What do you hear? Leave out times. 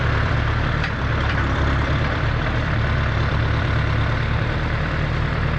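John Deere 4039D 3.9-litre four-cylinder diesel engine of a 1992 John Deere 310D backhoe, idling steadily.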